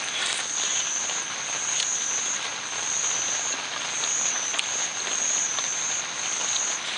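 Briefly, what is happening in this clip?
Steady heavy rainfall.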